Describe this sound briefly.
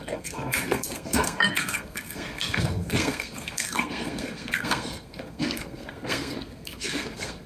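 Close-up mouth sounds of a person eating: chewing, biting and lip smacks over fried boiled eggs and noodles.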